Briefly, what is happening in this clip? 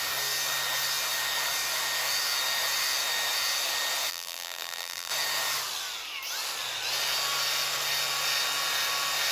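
Cordless angle grinder with a wire wheel brush scrubbing mill-scale residue off a steel plate.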